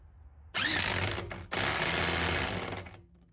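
Parkside 500 Nm electric impact wrench hammering on a car's wheel lug nut in two loud bursts of about a second each, with a short break between. The motor whines up at the start of the first burst and winds down after the second.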